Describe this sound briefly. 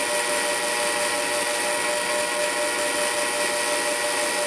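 South Bend Model A metal lathe running under power with a steady whine from its motor and belt drive while it turns down a steel nut.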